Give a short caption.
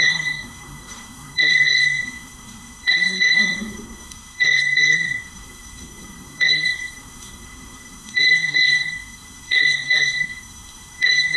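SUNLUX XL 9309 wireless handheld barcode scanner giving its good-read beep over and over as it decodes difficult barcodes one after another.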